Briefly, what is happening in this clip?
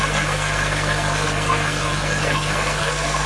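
Aquarium filter equipment running: a steady low hum under a constant watery trickle and hiss.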